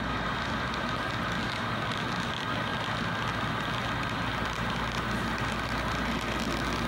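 Model train running on track: a steady rolling rattle with faint scattered clicks, growing slightly louder as the locomotives approach.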